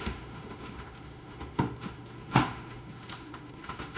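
Knife cutting the packing tape on a cardboard shipping box: quiet scratching, with two short, sharp cuts or scrapes a little under two and about two and a half seconds in.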